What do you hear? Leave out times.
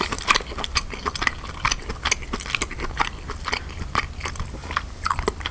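Close-miked chewing of king crab meat coated in Alfredo sauce: wet mouth clicks and smacks with a soft crunch.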